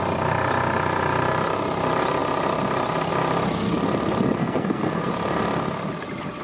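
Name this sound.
boat engine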